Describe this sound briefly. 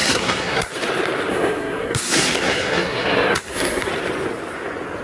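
Weco Poison 16-shot 19 mm firework battery firing.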